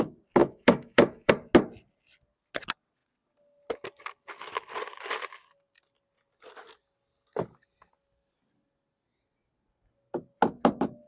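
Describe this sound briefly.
Hammer driving nails to fix a lead dormer cheek to its timber framing.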